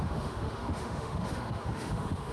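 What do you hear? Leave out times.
Freight train of hopper wagons rolling past slowly, a steady rumble of wheels on rail. High wheel squeal runs over it.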